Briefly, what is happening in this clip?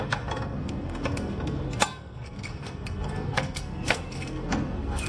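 A heavy metal padlock and its door hasp being worked by hand, giving irregular metal clicks, knocks and clinks as someone struggles to close the lock.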